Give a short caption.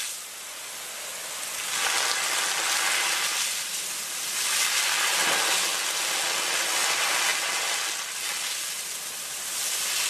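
Mariner HT-47G rain gun sprinkler shooting a high-pressure water jet and spray, a steady hiss that swells louder and fades back several times.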